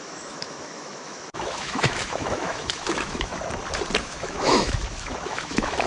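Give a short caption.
Shallow creek water running over rocks.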